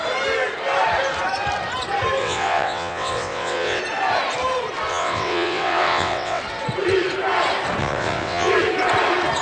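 Live basketball game sound from courtside: a ball dribbled on the hardwood court, with shouting and chatter from players, benches and crowd echoing around the arena.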